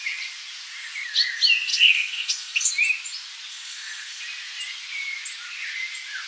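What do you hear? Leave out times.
Forest birdsong: several birds chirping and singing in short overlapping calls and trills over a faint steady hiss.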